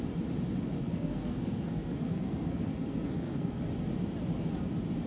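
Steady cabin noise of an Airbus A320-232 on descent, heard from inside the cabin: an even, low rumble of airflow and its IAE V2500 turbofan engines.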